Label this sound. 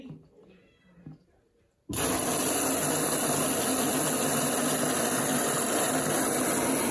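washing machine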